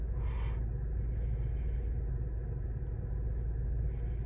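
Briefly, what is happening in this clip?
Pontiac G6's 3.5-litre V6 idling, a steady low rumble heard from inside the car's cabin.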